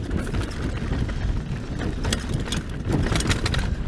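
Scott Genius full-suspension mountain bike riding down a dirt singletrack: wind rumbles on the camera microphone while the tyres roll over dirt and rocks and the bike rattles in many short clicks, busiest in the middle.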